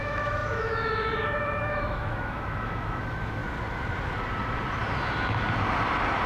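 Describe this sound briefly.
Ambulance two-tone siren sounding at a distance.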